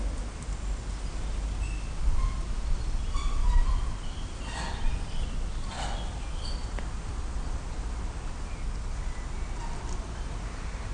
Naumburger Str., Plagwitz, Leipzig, Germany - abandoned factory site, ambience
ambience near an abandoned factory site, sounds of people inside the building, attending a field recording workshop held by Peter Cusack and me.
(Sony PCM D50, DPA4060)
25 May 2015